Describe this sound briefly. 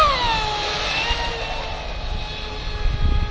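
Electric motor of a large RC speedboat run on a 6S battery, a high whine that rises and falls in pitch again and again as it speeds up and eases off across the water. Wind rumbles on the microphone underneath.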